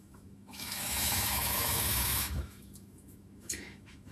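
Kitchen tap running for about two seconds as water is run into a mug, then cut off, followed by a single short knock.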